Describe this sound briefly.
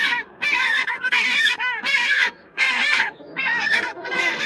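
African penguin braying.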